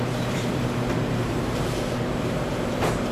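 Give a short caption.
Steady mechanical hum and hiss.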